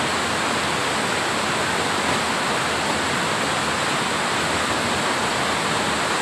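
Waterfall water rushing: a steady, even roar of falling water.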